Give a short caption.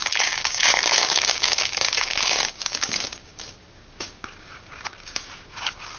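Clear plastic packaging crinkling in the hands as a bag of sticky-note pads is handled and opened.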